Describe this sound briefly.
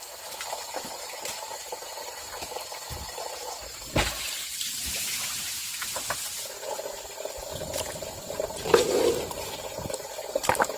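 Water sloshing, with scattered light knocks and clicks.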